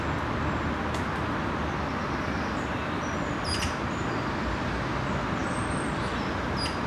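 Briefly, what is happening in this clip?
Steady background roar of distant road traffic.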